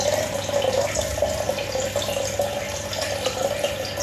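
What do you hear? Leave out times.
Aquarium aeration bubbling and trickling steadily, air bubbles breaking at the water surface with fine drip-like ticks, over a steady low hum.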